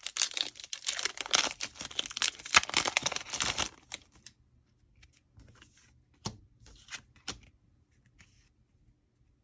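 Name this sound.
foil wrapper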